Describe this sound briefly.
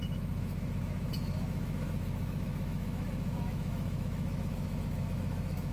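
Engine of a small Plymouth switcher locomotive running steadily at a low, even speed.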